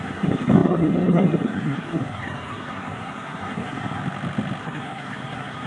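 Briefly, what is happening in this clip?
Compact tractor's diesel engine idling steadily while it powers a Bradco 3375 three-point backhoe's hydraulics.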